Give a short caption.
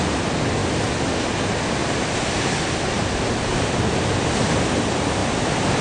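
Rough sea surf and wind, a loud steady rush of breaking water.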